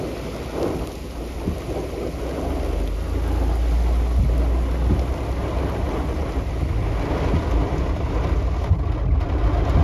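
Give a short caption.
Thunderstorm.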